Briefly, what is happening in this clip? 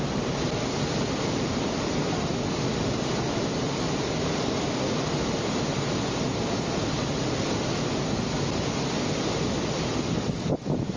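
The steady roar of Niagara's Horseshoe Falls, an even rushing noise of falling water.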